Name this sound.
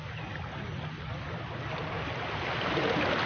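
sea waves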